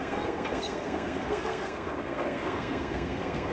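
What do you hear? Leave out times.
Freight train of covered grain hopper cars rolling past close by: a loud, steady rumble and clatter of steel wheels on the rails.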